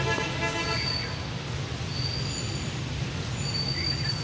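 Steady low traffic hum with a vehicle horn sounding briefly at the start. A few short, thin high-pitched squeals follow later.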